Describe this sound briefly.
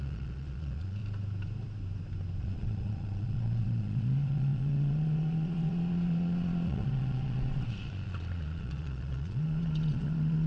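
In-cabin sound of a Subaru Impreza's flat-four boxer engine pulling hard on a track lap.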